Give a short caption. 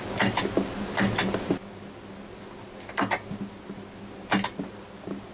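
K-Weld battery spot welder firing through handheld copper probes, welding pure nickel strip onto lithium-ion cells.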